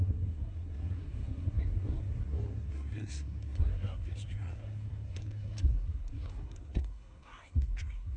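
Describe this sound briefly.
Safari vehicle's engine and rumble as it drives along, steady throughout.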